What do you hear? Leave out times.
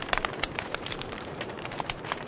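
Plastic singing Christmas toy burning and melting in a flame, crackling and popping irregularly over a low hiss.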